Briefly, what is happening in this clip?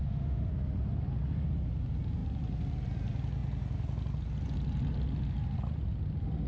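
Motorcycle engines running steadily as a group of touring motorcycles rides slowly in procession, a low, even rumble heard from one of the moving bikes.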